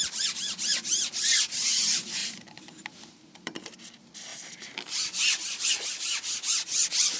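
A carbon fishing pole being pushed out hand over hand, its sections rubbing against the hands and the pole rest in quick rhythmic rasping squeaks. The squeaks come in two runs with a pause about halfway, and there are a few sharper knocks, the strongest near the end.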